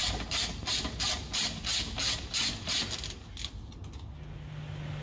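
Ratchet driving a T30 Torx bit, undoing the brake disc retaining screw on a VW Golf GTI Mk7 rear hub. It clicks evenly, about three times a second, and stops a little over halfway through. A faint low steady hum comes in near the end.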